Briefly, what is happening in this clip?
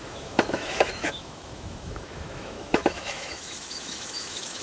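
A knife slicing through a raw potato, its blade knocking sharply on the plate beneath a few times.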